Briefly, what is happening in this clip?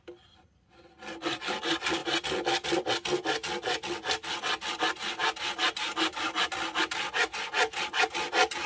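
Hand saw cutting wood in fast, even back-and-forth strokes.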